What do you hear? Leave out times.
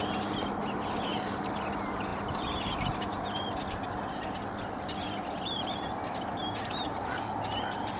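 A large flock of small songbirds perched on power lines, chattering constantly in a dense mass of overlapping high chirps and twitters. A steady low rumble runs underneath.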